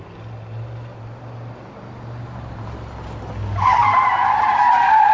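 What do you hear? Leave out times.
American muscle car drifting: its tyres squeal in four long skids, each a sustained wavering shriek. The engine runs underneath throughout and surges loudly between the first two skids.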